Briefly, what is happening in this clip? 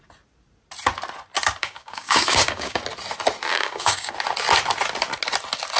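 Plastic blister pack and its cardboard backing card being torn open by hand: a few faint handling sounds.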